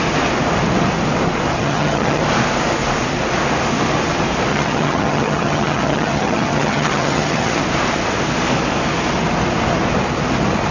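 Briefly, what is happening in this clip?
Automatic shrink-sleeve labeling machine running with empty PET bottles on its conveyor: a steady, loud rushing mechanical noise.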